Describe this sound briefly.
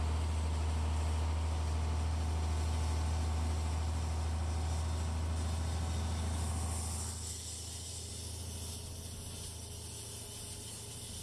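John Deere 5010 tractor's six-cylinder diesel engine running steadily with a strong low hum while pulling a chain pasture drag.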